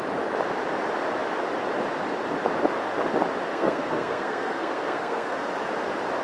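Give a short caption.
Surf washing on a beach and wind buffeting the microphone, a steady rushing noise.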